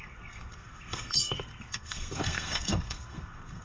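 Light clicks and knocks of parts being handled inside a 2019 Chevy Impala's rear door as the window regulator assembly is taken out, with one short ringing metallic clink a little over a second in and a louder knock near the end.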